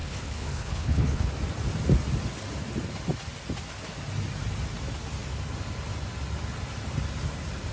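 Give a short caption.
Wind buffeting the microphone in gusts over a steady rush of sea and water along the hull of a sailboat under way.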